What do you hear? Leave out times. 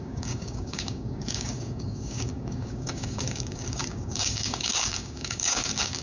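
Baseball trading cards being handled and flipped through: soft slides and flicks.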